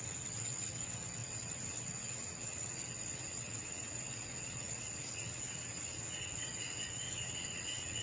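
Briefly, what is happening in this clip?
Steady, high-pitched insect drone.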